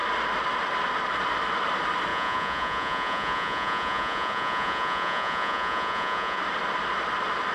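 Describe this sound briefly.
Steady rush of airflow over a Zugvogel 3a glider in flight, buffeting the camera, with a steady high tone running through it.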